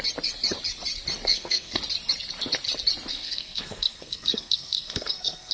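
Swiftlet calls at a swiftlet house: a dense, fast, high-pitched twittering chirp that keeps going without a break. Soft irregular knocks of footsteps through undergrowth sound beneath it.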